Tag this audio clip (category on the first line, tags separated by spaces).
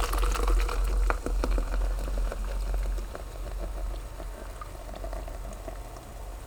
Sound effects > Objects / House appliances
Blue-brand Blue-Snowball bubbling can carbonated cup fizz foley plastic pour soda soda-can